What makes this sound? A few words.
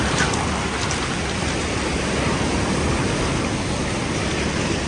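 sea waves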